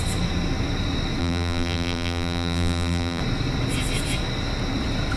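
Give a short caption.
Crickets and other night insects: a steady high trill.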